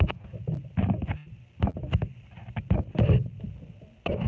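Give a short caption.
Handling noise on a handheld phone microphone: irregular bumps, rubs and knocks as the phone is shifted about, over a low rumble.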